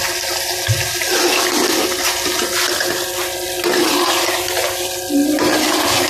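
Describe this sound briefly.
Pot of potato and tomato curry sizzling as freshly added vegetables are stirred in with a metal spoon, a steady watery hiss with two sharp clinks of the spoon on the pot.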